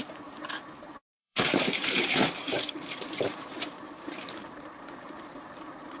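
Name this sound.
stuffing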